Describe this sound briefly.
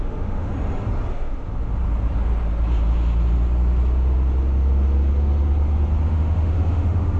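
Volvo FH12 480 truck's diesel engine pulling a heavy low-loader, heard from inside the cab. The engine note climbs steadily as the truck accelerates.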